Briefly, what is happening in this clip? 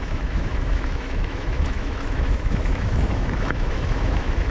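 Wind buffeting the camera microphone on a fast mountain-bike descent: a steady, heavy low rumble mixed with tyre noise, and scattered small clicks and rattles from the bike.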